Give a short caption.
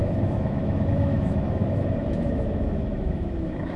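Diesel engine of a Mercedes-Benz Citaro G articulated city bus, a Daimler OM 457 hLA, running with a steady whine over the engine note.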